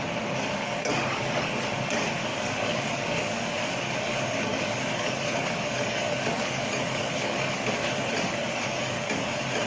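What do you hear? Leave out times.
Steady machine hum in a commercial kitchen, with a few sharp clinks now and then as a steel ladle stirs thick curry gravy in a pan.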